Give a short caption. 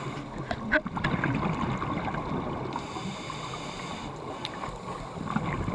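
Scuba diver breathing through a regulator underwater.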